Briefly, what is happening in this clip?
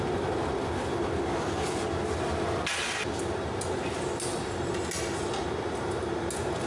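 Steady roar of a glassblowing hot shop's furnace and glory-hole burners.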